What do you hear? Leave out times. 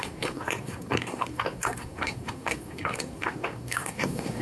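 Close-miked biting and chewing of a crisp, flaky mini croissant: a continuous, irregular run of sharp crunches and crackles as the layered pastry breaks up.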